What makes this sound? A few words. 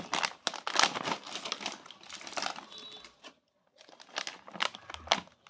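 chip bag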